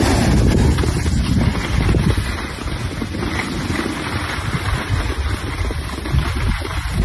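Wind buffeting the microphone in a low rumble, mixed with the rushing hiss of a snowboard sliding over groomed snow. It is loudest in the first second as the rider passes close, then settles to a steadier, quieter rush.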